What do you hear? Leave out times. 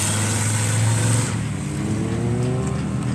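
Engines running loudly.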